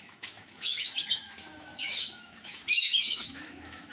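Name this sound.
footsteps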